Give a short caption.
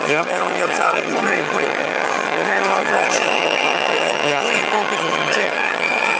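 Several men talking at once close by, cornermen giving a fighter instructions between rounds, over the steady murmur of an arena crowd.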